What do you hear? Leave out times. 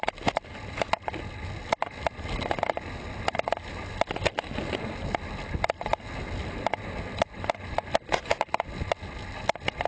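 A bicycle rolling over pavement, heard through the action camera mounted on it: a constant, irregular rattle and clatter from road vibration over a haze of wind and tyre noise.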